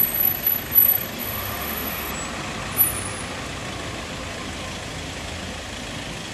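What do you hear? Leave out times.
Slow street traffic: the engines of a box truck and cars running close by as they creep along in a queue, a steady low rumble.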